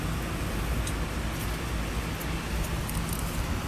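Steady low hum and background noise, with a few faint clicks.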